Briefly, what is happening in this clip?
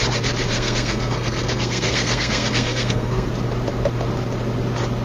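A small stiff brush scrubbing quickly over gold leaf flakes glued onto a paper card, scratching off the loose surplus.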